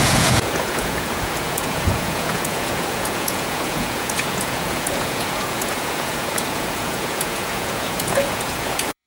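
Rushing water that cuts off abruptly just over half a second in. It gives way to a faint hiss with scattered drops landing at irregular intervals, like light rain.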